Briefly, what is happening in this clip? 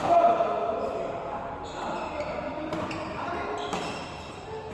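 Badminton rallies in an echoing sports hall: rackets strike the shuttlecock with short sharp clicks.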